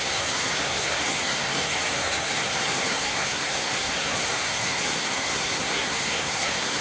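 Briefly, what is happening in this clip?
Band sawmill running, its blade cutting lengthwise through a trembesi (rain tree) timber: a loud, steady mix of machine hum and blade hiss.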